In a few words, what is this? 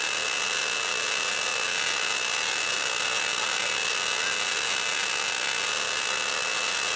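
Tesla coil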